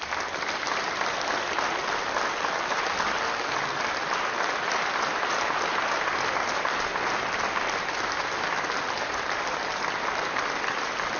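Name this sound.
audience applause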